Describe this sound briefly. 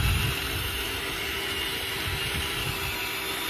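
An electric power tool running steadily with a loud hiss.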